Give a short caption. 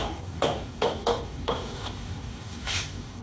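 Chalk tapping and scraping on a chalkboard in about seven short, quick strokes as figures are written.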